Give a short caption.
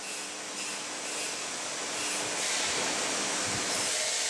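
Rotary sublimation heat press running in a workshop.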